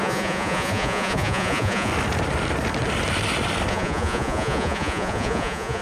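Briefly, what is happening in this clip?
Nissan R35 GT-R's twin-turbo V6 running under hard throttle as the car slides up a snow-covered slope, its engine note climbing slowly, with wind noise on the microphone.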